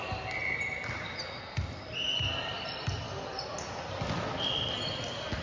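Sneakers squeaking on an indoor court floor during a volleyball rally: four short, high squeaks, mixed with thumps of feet and the ball, all echoing in a large hall.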